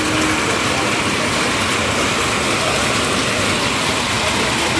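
Hail and heavy rain pelting roofs, trees and pavement: a steady, dense hiss with faint scattered ticks.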